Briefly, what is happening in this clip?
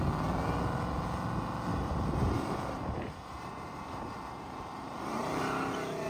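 Whipple-supercharged 6.2-litre V8 of a 1200 hp Ram TRX running.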